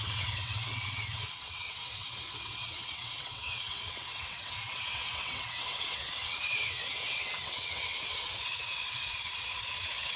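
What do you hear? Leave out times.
A scale RC car's electric motor and gearbox whining as it drives, the pitch wavering up and down with the throttle.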